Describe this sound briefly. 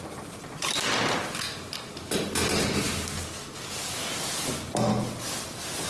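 Handling noises on a workbench.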